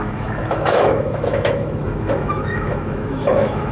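Hinged steel access door on the side of a Komatsu hybrid excavator clunking as it is opened, with one sharp knock about a second in and a lighter knock near the end.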